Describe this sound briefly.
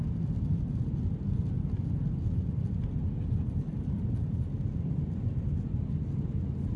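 Airbus A321 jet engines at takeoff thrust, heard inside the cabin during the takeoff roll: a loud, steady, deep rumble.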